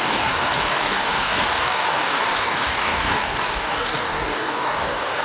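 Steady rushing wind and tyre noise from riding a road bicycle through a road tunnel.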